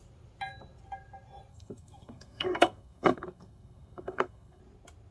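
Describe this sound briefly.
Scattered light clicks and taps of a plastic HDMI plug and cable being handled and pushed into the port on the back of a monitor.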